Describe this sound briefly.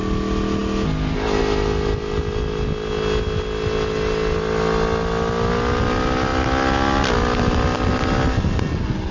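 Yamaha MT-10's crossplane inline-four running through an Akrapovic slip-on exhaust, heard from the back of the bike while riding. The revs hold fairly steady through long stretches, with a few breaks and small steps in pitch.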